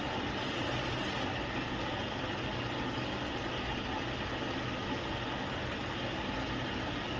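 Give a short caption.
Steady room hum and hiss, even throughout, with a constant low hum underneath and no distinct events; the soft patting of the towel does not stand out.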